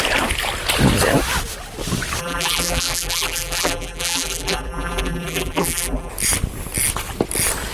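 A small hooked mirror carp splashing and thrashing at the surface as it is played to the landing net, with irregular clicks and knocks from the tackle and net.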